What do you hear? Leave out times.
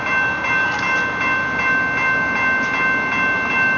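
Grade-crossing bell ringing steadily while the lead EMD F59PHI locomotive sounds its Nathan K5LA five-chime horn in three blasts.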